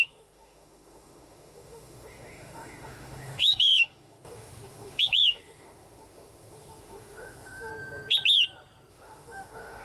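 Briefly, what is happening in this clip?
Female red-whiskered bulbul calling.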